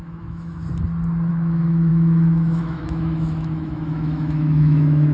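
An engine running with a steady low hum, growing louder to a peak about one and a half seconds in, easing off, then swelling again near the end.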